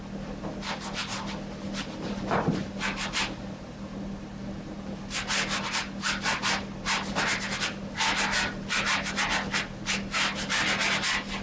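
Paintbrush scrubbing paint onto a large stretched canvas: a few scattered strokes at first, then a dense run of quick strokes, several a second, from about halfway through.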